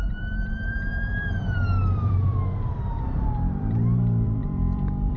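Fire engine siren in a slow wail: the pitch rises, then falls over a couple of seconds, and about four seconds in it switches to a steady held tone. It is heard from inside a small car's cabin over steady road noise.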